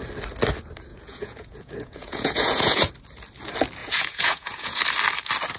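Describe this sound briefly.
Yellow tissue paper being torn and crinkled off a gift box by hand.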